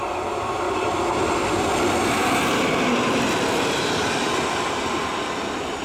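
Single-coach train hauled by a WAP-5 electric locomotive passing at speed. Its wheel and rail noise swells to a peak about two and a half seconds in, as the coach goes by, then fades as it moves away.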